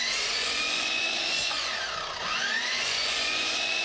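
Ridgid miter saw running with a high motor whine. Its pitch dips and recovers about two and a half seconds in, as when the blade takes a test cut through a piece of wood trim.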